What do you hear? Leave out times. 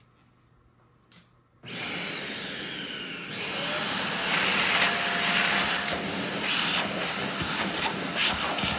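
Soft rustling and clicks of a cloth vacuum bag being handled.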